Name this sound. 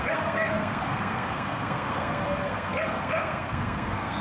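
dog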